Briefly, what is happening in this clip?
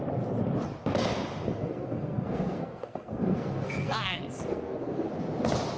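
Skateboard wheels rolling over wooden skatepark ramps, broken by several sharp clacks and thuds of the board popping and landing.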